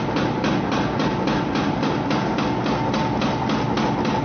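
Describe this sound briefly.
Yamato Bando Taro soba noodle machine switching on and running.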